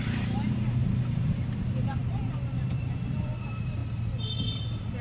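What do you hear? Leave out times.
Steady low hum of a vehicle running with road noise, heard from on board while riding slowly through street traffic.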